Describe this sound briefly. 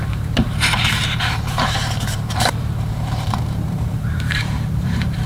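Paper rustling and scraping as thick photobook pages are turned and smoothed by hand, with a few sharp clicks, over a steady low hum.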